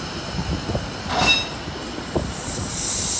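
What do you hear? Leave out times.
Sydney Trains K set double-deck electric train pulling out past the platform.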